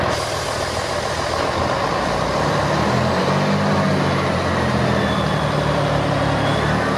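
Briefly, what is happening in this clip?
Underfloor diesel engines of a Class 158 diesel multiple unit running steadily at the platform.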